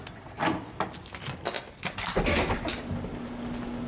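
Padlock and hasp on a metal door being unlocked: a series of sharp metal clicks and rattles, then the door being pulled open. A steady low hum comes in about two-thirds of the way through.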